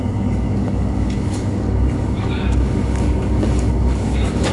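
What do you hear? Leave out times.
Steady low background rumble.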